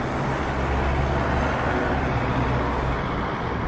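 Road traffic with a car passing on the street alongside: tyre noise and a low engine rumble that fades out about three seconds in.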